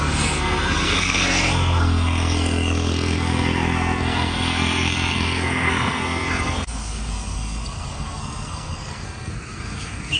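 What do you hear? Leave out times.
A motor vehicle's engine running with a steady low hum.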